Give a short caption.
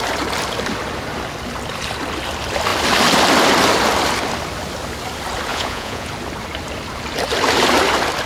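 Small waves washing onto the river shore.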